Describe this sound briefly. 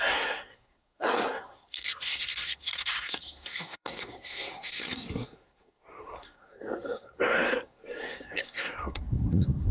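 A rock climber's hard breathing under strain on a strenuous overhanging route: sharp gasps and forceful exhalations in short, irregular bursts with pauses between, and a couple of low rumbles.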